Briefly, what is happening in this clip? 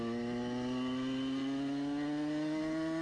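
Tuned 85 cc Simson S51 two-stroke moped engine pulling under acceleration, its pitch climbing steadily.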